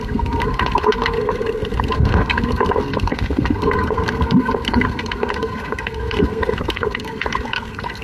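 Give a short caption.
Underwater sound picked up by a camera in shallow sea water: a steady wash of water noise, peppered with dense short clicks and crackles.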